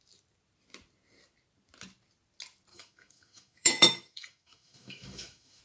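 A person chewing, with small scattered mouth clicks, then a short loud clatter of hard objects about three and a half seconds in, and a rustle of clothing and movement as he gets up.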